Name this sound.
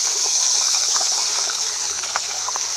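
stream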